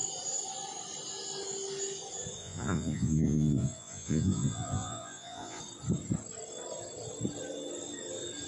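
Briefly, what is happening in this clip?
Roosters crowing, a series of calls.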